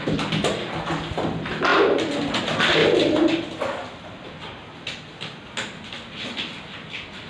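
Domestic pigeons cooing in a small loft, with two louder noisy bursts about one and a half and two and a half seconds in and scattered short clicks after.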